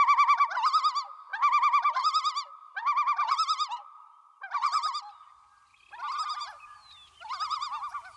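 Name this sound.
loon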